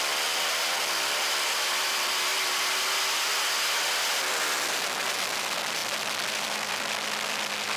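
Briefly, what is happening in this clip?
Onboard sound of a Yamaha flat-track racing motorcycle at speed: the engine's pitch rises and falls through the laps under a heavy rush of wind on the mounted camera's microphone.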